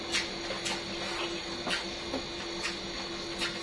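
Close mouth sounds of chewing a mouthful of chicken feet and rice: scattered soft smacks and clicks, roughly one a second, over a steady low hum.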